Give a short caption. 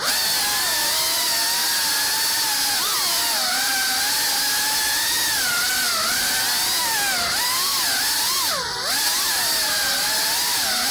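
CineLog 35 cinewhoop FPV drone's motors and propellers whining, the pitch wavering up and down with the throttle.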